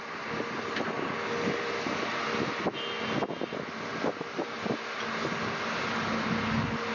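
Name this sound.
excavator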